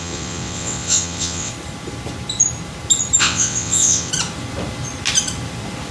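Dry-erase marker writing on a whiteboard: a string of short, high squeaks and scratches as letters and arrows are drawn, in clusters with brief pauses between strokes.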